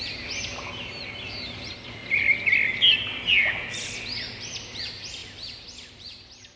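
Small birds chirping: many quick, repeated arching chirps overlapping one another, louder a little past the middle, then fading out to silence near the end.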